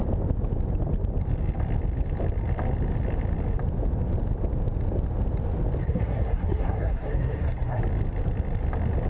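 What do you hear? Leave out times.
Steady low road and rolling noise of a velomobile riding over city pavement, picked up by a camera on its nose fairing.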